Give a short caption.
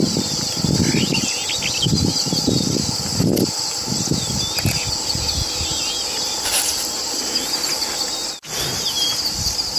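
Steady high, shrill insect chorus of crickets or cicadas.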